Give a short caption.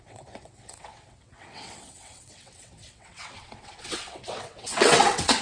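Hands handling small plastic containers and packets of glitter and sequins over a glass dish of slime: irregular crinkling, clicks and taps.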